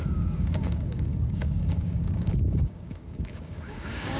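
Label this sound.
ducted fan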